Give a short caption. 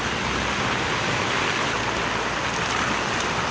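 Floodwater rushing steadily across a flooded road, mixed with falling rain.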